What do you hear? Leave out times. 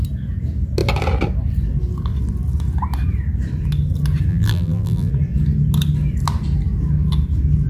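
Metal spoon stirring ground chili in a glass jar: gritty scraping with irregular clicks of the spoon against the glass, over a steady low hum.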